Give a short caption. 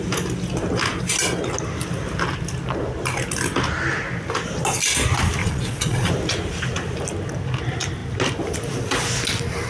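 Close-up chewing of boiled pork throat, with scattered light clicks of chopsticks against a metal bowl and plate.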